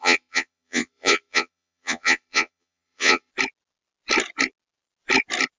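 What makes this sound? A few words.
clock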